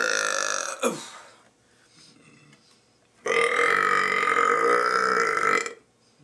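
A young man burping loudly and at length: one long burp breaks off about half a second in, and a second one of about two and a half seconds starts just past the middle. There are a few faint clicks in the quiet between and after.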